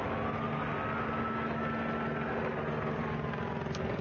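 Helicopter rotor chopping overhead in a steady, continuous drone, with a faint high tone gliding slowly up and down above it.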